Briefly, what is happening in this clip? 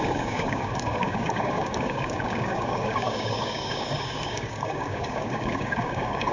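Scuba diver's breathing through a regulator, recorded underwater: a continuous bubbling, rushing water noise.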